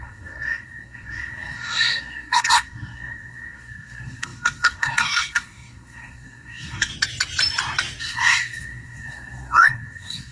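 Alexandrine parakeets chattering softly, with two quick runs of sharp clicks in the middle and one short rising call near the end, the loudest sound.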